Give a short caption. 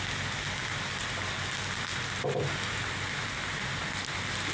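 Diced onions sizzling steadily as they fry in oil in a nonstick frying pan, stirred with a wooden spatula that knocks and scrapes against the pan now and then.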